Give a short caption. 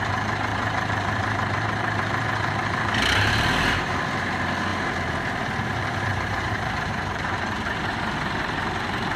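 Caterpillar D4 crawler engine idling steadily.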